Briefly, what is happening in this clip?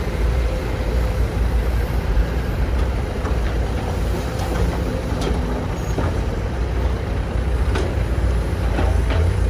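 Diesel engines of a CASE CX210B hydraulic excavator and a Scania dump truck running steadily with a low rumble.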